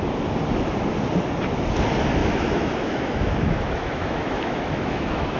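Surf breaking and washing over the rocks at the foot of a breakwater, a steady rush with wind rumbling on the microphone.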